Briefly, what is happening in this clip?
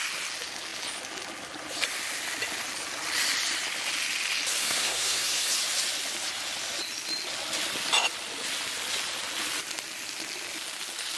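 Beef steak slices frying in oil in a shallow metal pan: a steady sizzle with a few sharp clicks along the way.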